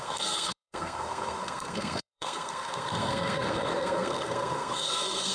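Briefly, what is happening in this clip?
Underwater camera sound.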